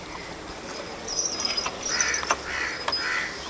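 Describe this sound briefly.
Birds calling: short harsh calls in twos and threes, with higher chirps in between, and scattered sharp knocks.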